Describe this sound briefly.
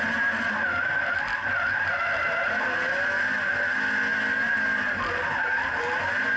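Turbocharged SR20DET four-cylinder of a Nissan 180SX drift car, heard from inside the cabin, revving up and down through a drift run over steady tyre squeal.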